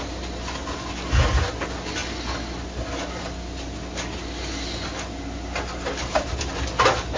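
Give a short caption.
Braided cord being pulled through punched holes in stiff vegetable-tanned leather helmet plates, with the leather rubbing and scuffing under the hands: scattered soft rubs and small clicks, a few a little louder, over a steady low hum.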